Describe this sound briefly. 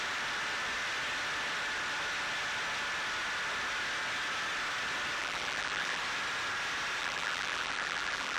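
Caipirinha 2 fixed-wing FPV drone heard from on board in flight: its electric motor and propeller give a steady high whine that wavers slightly in pitch, under a constant rush of wind noise.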